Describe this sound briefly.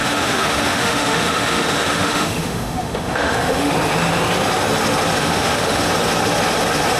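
Milling machine table power feed running steadily as the table moves under the dial test indicator.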